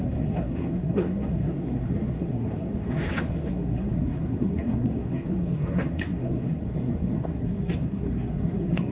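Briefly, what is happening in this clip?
Close-miked chewing of crispy breaded fried food, with a scattered run of short sharp crunches over a steady low background hum.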